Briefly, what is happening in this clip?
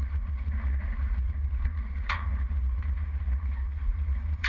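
Off-road 4x4 driving slowly down a rough dirt track: steady low engine and road rumble with wind buffeting on a bonnet-mounted camera.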